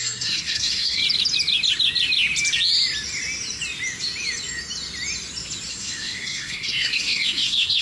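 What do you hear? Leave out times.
Wild birds chirping and calling densely over a steady low background noise, with fast rattling trills that come in several times.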